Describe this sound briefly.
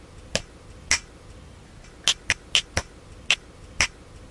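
Finger snaps in a rhythmic pattern.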